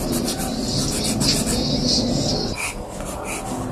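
Pencil sketching on sketchbook paper: faint, quick scratching strokes of the lead across the page, one after another.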